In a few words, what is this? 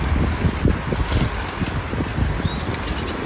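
tit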